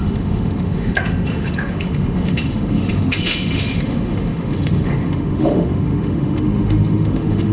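A cat eating wet food from a plastic tray: scattered small clicks and smacks of licking and chewing against the plastic, with a denser cluster about halfway through, over a steady low background hum.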